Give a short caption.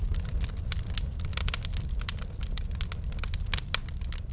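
Bolliger & Mabillard roller coaster train rolling slowly through the station, heard from the front seat: a low rumble with scattered clicks and crackles, slowly fading out.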